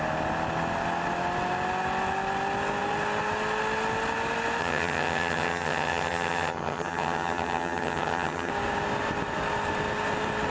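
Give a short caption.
A car's engine pulls hard with its pitch climbing steadily.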